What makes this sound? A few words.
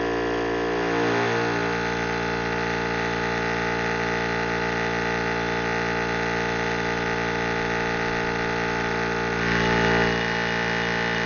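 air compressor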